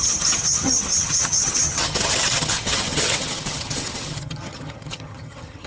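Insect chirping in even high-pitched pulses, about five a second, stopping about one and a half seconds in. It is followed by a hissing, rustling noise lasting about a second and a half, then fading.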